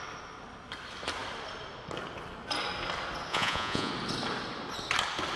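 Ball hockey play on a concrete floor: several sharp clacks of sticks and the ball, echoing in a large hall, over a steady wash of noise from the play.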